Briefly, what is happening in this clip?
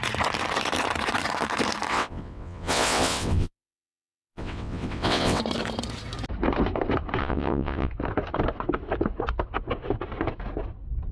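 Car tyres rolling over and crushing objects on pavement: crunching, cracking and breaking in a string of abruptly cut segments.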